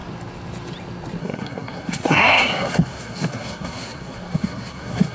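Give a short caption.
Plastic knocking, clicking and scraping as a cabin air filter is pushed and worked by hand into the tight-fitting filter housing of a Mercedes-Benz GL450 (X166).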